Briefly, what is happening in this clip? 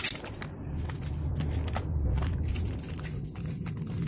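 Plastic body-wash sachet being handled and squeezed: crinkling and small clicks.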